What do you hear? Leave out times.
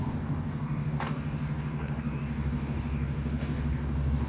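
A motor vehicle's engine running steadily close by.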